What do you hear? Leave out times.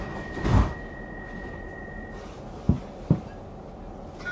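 Metro car sliding doors closing.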